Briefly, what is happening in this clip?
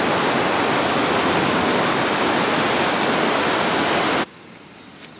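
River water rushing over a low weir.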